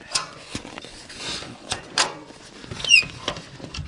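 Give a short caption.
Clicks, knocks and rustling of gear being handled in a snowmobile's under-seat storage box: the seat lid and latch worked, a metal canister knocking, mittens and fabric shuffled.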